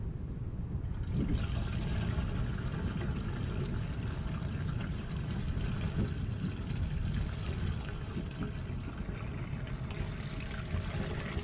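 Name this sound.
drain water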